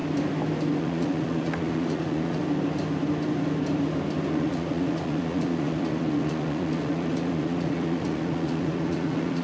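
A steady low hum with a faint, regular ticking running through it, a little over two ticks a second.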